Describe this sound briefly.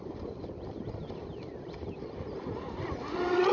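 Shallow water lapping with wind hiss.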